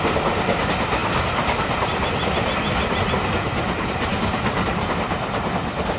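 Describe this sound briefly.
Two steam locomotives double-heading a passenger train, working hard past the listener: rapid chuffing exhaust beats with wheel clatter and steam hiss.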